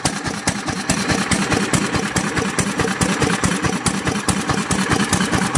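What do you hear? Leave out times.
Old single-cylinder 'BEST' stationary kerosene engine (Sekiya Nōki, Matsuyama) running steadily with a fast, even beat.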